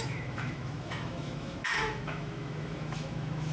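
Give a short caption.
Chef's knife striking a wooden chopping board as it slices through cherry tomatoes: four sharp, separate knocks.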